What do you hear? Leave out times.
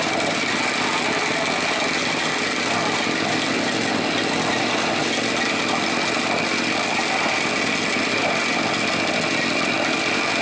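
Electric lassi churner running steadily, its motor-driven steel shaft spinning in a covered steel pot and whipping curd into froth.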